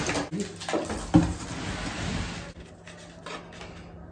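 Packaging being handled as a new children's bike is unboxed: rustling plastic and cardboard with light clatter, and one sharp knock about one and a half seconds in.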